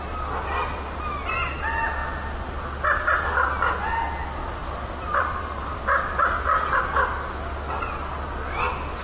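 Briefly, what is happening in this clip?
Bird calls: scattered clusters of short calls.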